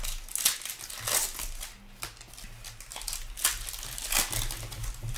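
Trading cards being handled: irregular soft rustles and flicks as cards slide against one another and a stack is squared up, over a low steady hum.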